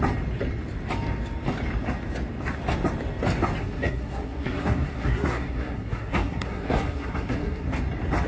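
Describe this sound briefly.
Container freight wagons rolling past at close range: a steady rumble of steel wheels on rail, with a continual clickety-clack of clicks as the wheelsets pass over rail joints.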